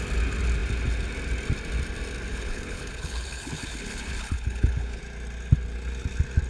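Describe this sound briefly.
Go-kart engine running at speed, heard onboard, its pitch rising and falling through the corners, over a steady low rumble with frequent brief knocks.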